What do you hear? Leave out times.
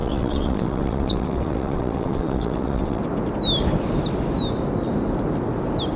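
Small birds calling with many quick, high chirps, several sliding down in pitch, over a steady rushing background noise.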